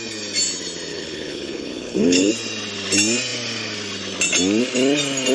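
Stihl clearing saw idling and revving up in short bursts, about three or four times, as it cuts through brush, with sharp clinks as the blade strikes stems.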